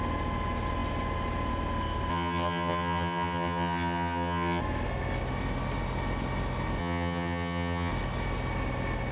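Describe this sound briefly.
John Deere 2032R compact tractor's three-cylinder diesel running under load while its 60-inch front snowblower throws snow.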